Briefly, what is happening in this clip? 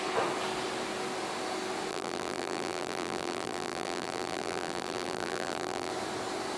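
Steady machine hum and rush of air from a motor-driven fan or blower, carrying a few steady tones.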